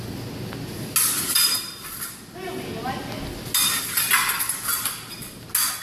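Steel epee blades clashing and scraping in a fencing bout: three quick flurries of metallic clinks, about half a second in, around three and a half seconds in, and near the end.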